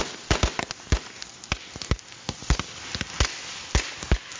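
Leftover fireworks, firecrackers among them, going off in a bonfire: about a dozen sharp pops at irregular intervals over a steady hiss of burning.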